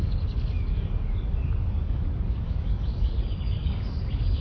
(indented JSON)
{
  "title": "heiligenhaus, angerweg, im dickicht",
  "date": "2008-07-02 22:48:00",
  "description": "im dickicht zwischen gebüschen nahe der anger und bäumen, morgens - kreisender flughimmel - flugachse düsseldorf flughafen\nproject: :resonanzen - neanderland - soundmap nrw: social ambiences/ listen to the people - in & outdoor nearfield recordings, listen to the people",
  "latitude": "51.30",
  "longitude": "6.96",
  "altitude": "128",
  "timezone": "Europe/Berlin"
}